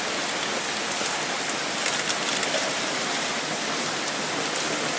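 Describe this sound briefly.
Steady rain falling: an even rush of noise dotted with many small drop ticks, holding at one level.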